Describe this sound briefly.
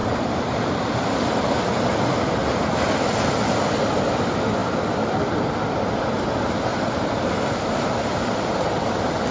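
Ocean surf breaking and washing over the rocks at a river mouth: a steady, even rush of waves.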